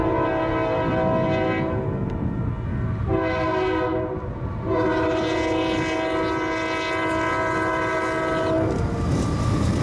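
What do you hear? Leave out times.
Union Pacific diesel freight locomotive sounding its chime horn in the grade-crossing pattern of long, long, short, long as it approaches a level crossing.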